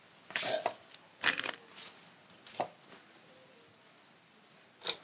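Short scrapes and knocks of a motorcycle cylinder head and hand tools being handled on a cloth, four separate bursts, the loudest about one and a half seconds in.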